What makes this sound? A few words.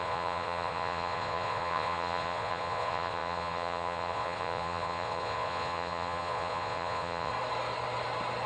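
machine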